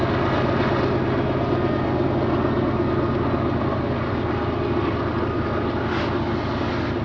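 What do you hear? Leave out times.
Diesel freight locomotives working hard up a steep grade: a steady, deep engine drone that slowly fades.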